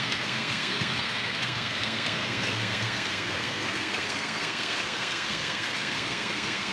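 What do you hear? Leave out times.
OO gauge model trains running on the layout's track: a steady whirring rattle of small motors and wheels on rails.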